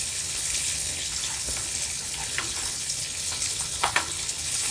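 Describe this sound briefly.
Butter sizzling as it melts in a small copper sahan over a wood fire: a steady, faint frying hiss, with a few small clicks scattered through it.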